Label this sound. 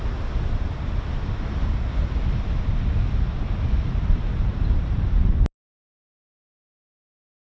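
traffic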